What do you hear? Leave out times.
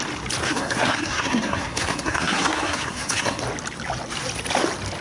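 Water splashing and lapping around a small boat moving on a river, with irregular splashes throughout.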